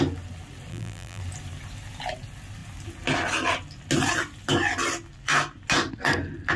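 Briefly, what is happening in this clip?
A metal ladle and spatula stirring and scraping in a kadhai of thick pea-and-paneer curry, knocking against the pan in quick, irregular strokes.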